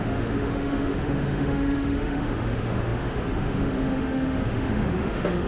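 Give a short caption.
Steady rushing of the Dubai Mall's multi-storey indoor waterfall, water falling into its pool, blended with the hubbub of a busy mall atrium.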